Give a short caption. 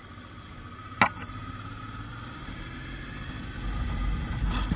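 Motorcycle riding slowly along a gravel track: low engine running under tyre and wind noise.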